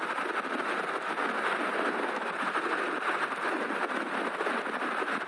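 Steady rush of wind and tyre noise from riding a Stealth Bomber electric motorbike at about 50 mph.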